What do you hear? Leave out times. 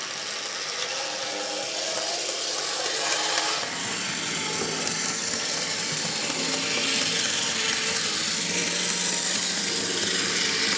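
Old Bachmann PCC motor and gear drive of a 00-scale model tram running along the layout track: a steady mechanical running noise.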